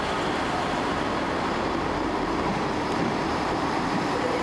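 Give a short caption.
Diesel passenger trains moving along the platform.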